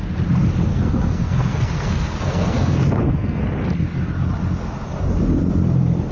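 Sea-Doo RXP-X 300 jet ski engine running, under heavy wind buffeting the microphone and waves washing around the hull.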